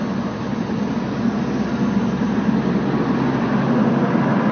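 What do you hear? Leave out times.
An Ingersoll-Rand portable air compressor's engine starts up and settles into a steady run.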